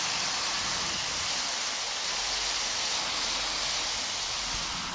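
Water spray from a handheld washing nozzle hitting a car's painted bodywork, a steady hiss.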